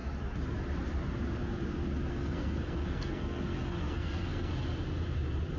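Steady low rumble of city street noise, with a faint steady hum running through most of it.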